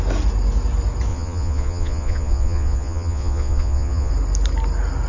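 Crickets chirring steadily, one continuous high-pitched trill, over a low hum with a few faint ticks.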